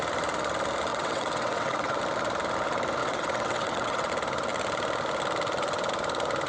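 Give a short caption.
Fishing boat engine running steadily at a constant speed.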